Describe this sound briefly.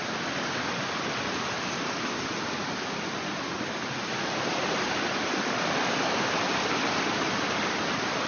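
Snowmelt-swollen mountain creek rushing steadily.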